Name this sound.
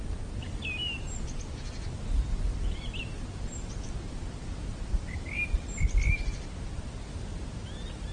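songbird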